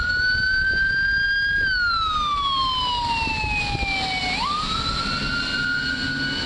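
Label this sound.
siren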